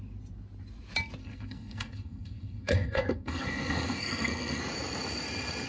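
A couple of light clicks, then two sharp knocks as the chopper's lid and motor head are set on the glass bowl. About three and a half seconds in, a New Land electric food chopper's motor spins up and runs steadily, blending tomatoes and peppers into pizza sauce.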